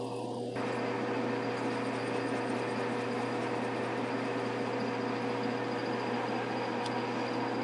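Metal lathe running with a parting tool cutting into spinning 6061 aluminium bar. A steady cutting hiss sets in about a second in over the lathe's steady hum.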